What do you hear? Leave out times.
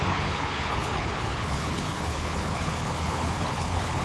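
Steady hum of distant road traffic.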